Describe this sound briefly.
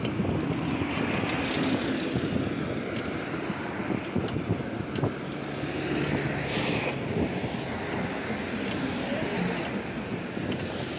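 Steady road and engine noise from a moving car.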